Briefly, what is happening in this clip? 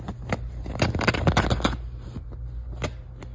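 A prairie dog scratching and digging into towels and pillow stuffing: scattered short scratches.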